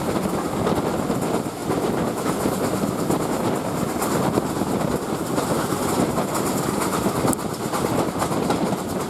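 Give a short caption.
Steady rumble and rattle of a steam-hauled train's coach running on the rails, heard from an open carriage window.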